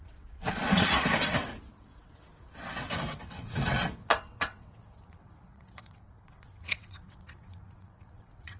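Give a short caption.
Kitchen handling sounds from hands, a clay bowl and a baking tray.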